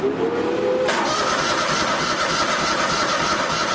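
Kohler CH730 V-twin engine on a compact utility loader being started with its electric starter. A rising whine for about the first second gives way to a steady, even engine sound that carries on.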